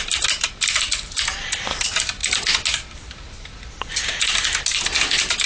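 Computer keyboard typing: two runs of quick keystrokes with a pause of about a second and a half in the middle.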